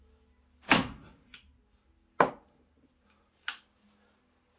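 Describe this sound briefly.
Splitting axe striking larch rounds on a chopping block.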